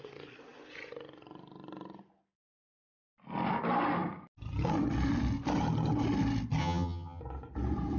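Lion roaring in loud, deep calls from about three seconds in, after a quieter animal sound and a one-second silence.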